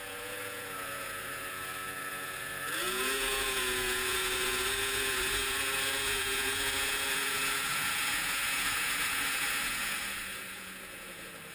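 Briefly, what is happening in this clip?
2001 Yamaha SRX 700 snowmobile's three-cylinder two-stroke engine under way.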